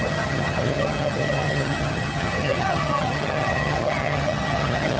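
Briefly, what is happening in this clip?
Steady machine whine and low hum from airport machinery on the apron.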